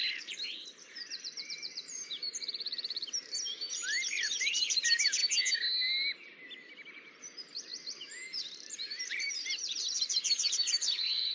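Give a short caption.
Songbirds singing.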